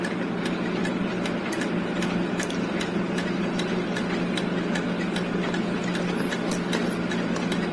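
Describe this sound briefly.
Mechanical clock ticking steadily and evenly, over a low steady hum.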